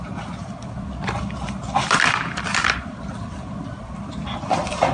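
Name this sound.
plastic packaging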